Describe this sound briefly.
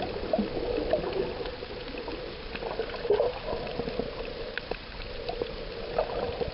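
Underwater reef ambience as heard by a submerged camera: a faint, muffled wash of water movement that swells and fades, with scattered sharp clicks.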